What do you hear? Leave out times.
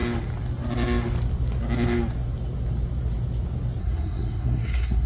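Crickets trilling steadily in a high, even pulse over a low hum.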